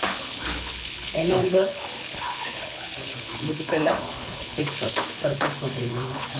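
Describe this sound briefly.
Chopped cabbage, capsicum, tomato and onion sizzling in butter and oil in a non-stick frying pan while being stirred, with a steady frying hiss.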